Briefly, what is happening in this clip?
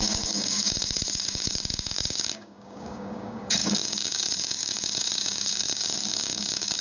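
Steel pedal pads being welded back onto brake and clutch pedals: welding crackle in two runs.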